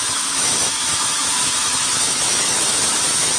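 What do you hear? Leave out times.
Carriage band sawmill running with a steady whine.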